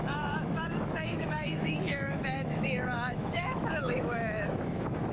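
A small dinghy's outboard motor running at a steady speed, a low even hum under a woman talking throughout, with wind buffeting the microphone.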